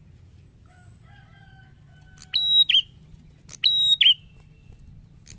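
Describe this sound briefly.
Caged prenjak calling, a loud, sharp, repeated chirp.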